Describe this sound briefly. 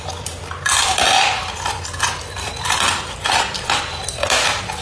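Hard ice being bitten and chewed.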